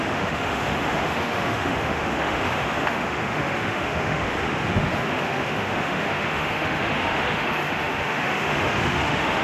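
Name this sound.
ocean waves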